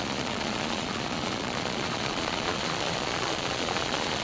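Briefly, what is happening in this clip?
Steady rush of wind over a wingtip-mounted camera on a Stearman biplane in flight, with the biplane's radial engine running underneath.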